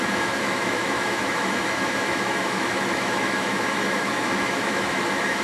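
Gas furnace running on a call for heat: the draft inducer motor's steady whoosh of moving air with a thin steady whine over it. The inducer is pulling the draft that closes the furnace's negative-pressure switch.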